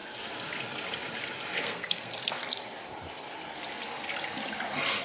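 Bathroom faucets running a full, steady stream of water into the basin, the hot-water lines purged of air after a water heater refill. The hiss drops off about four and a half seconds in.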